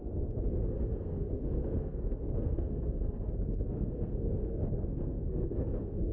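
Wind buffeting the microphone: a loud, steady low rumble, with a few faint ticks.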